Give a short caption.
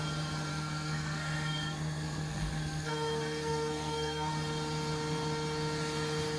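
1996 FADAL VMC 4020 CNC mill's spindle running steadily at 10,000 rpm while a 3-flute end mill faces off a metal block at 150 inches a minute, under coolant spray.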